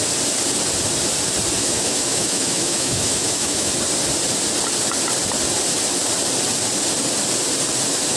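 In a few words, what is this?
waterfall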